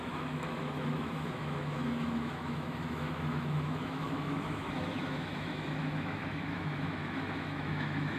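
A vehicle engine running steadily, a low even hum under a broad rumble.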